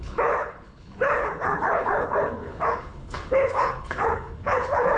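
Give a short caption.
A dog barking repeatedly.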